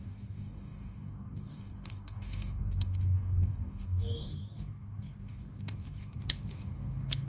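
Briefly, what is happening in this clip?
Wax crayon scratching on paper in short strokes as areas are coloured in, over a steady low hum.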